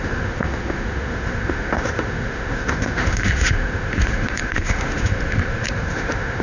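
Scattered light clicks and knocks of a MIG welding gun and its cable being handled between welds, with a few dull thumps around the middle, over a faint steady hum; no welding arc is running.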